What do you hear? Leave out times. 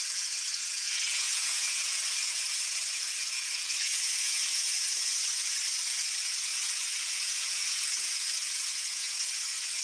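Marinated chicken tikka skewers sizzling as they fry in hot oil in a pan.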